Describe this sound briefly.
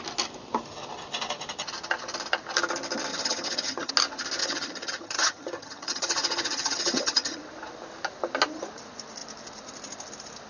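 Steel threaded rods, hex nuts and clear plastic discs being handled on a wooden board: irregular clatters and knocks of metal on wood.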